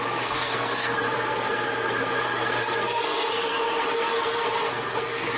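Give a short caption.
A small band saw running and cutting through a walnut board: a steady motor hum with the rasp of the blade through the wood.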